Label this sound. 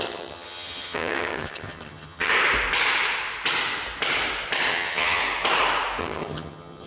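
hammer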